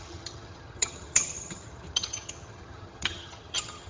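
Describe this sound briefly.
Irregular metal clinks and taps of a wrench against the engine while it works on the cam chain tensioner bolt.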